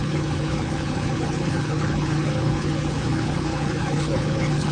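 Steady drone of running plant machinery, such as the chiller plant's pump motors, with a constant low hum under a haze of mechanical noise.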